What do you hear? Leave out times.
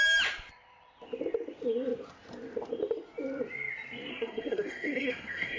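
A string of bird calls.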